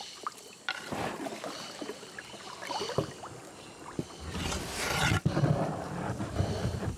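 Wooden paddles dipping and pulling through water beside a dugout canoe, with scattered knocks of paddle against the hull and a louder splashing swish about four seconds in.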